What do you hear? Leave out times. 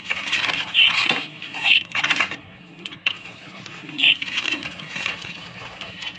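Budgerigars chirping in short calls now and then, among rustling and a few sharp clicks and knocks from handling inside a wooden wire-mesh cage.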